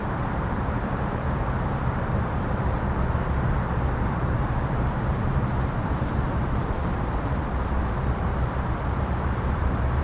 Soundscapes > Urban
Street noise in 5.1 format
Urban street noise recorded in ambisonic format. Recoded into standard 5.1 format. The six-channel file has the following channel order: left, right, center, LFE, left surround, right surround. Recorded using a Rode NT-SF1 microphone and a ZOOM F8N Pro recorder.
atmo, background-sound, birds, cars, chirping, cicadas, houses, rustling, soundscape, suburb, summer